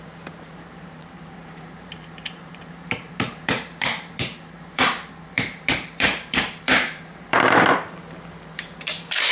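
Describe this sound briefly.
Remington 870 pump shotgun being reassembled: a run of sharp metal clicks, with a few longer metallic slides and scrapes, as the trigger-group pins are pressed into the receiver and the gun is handled.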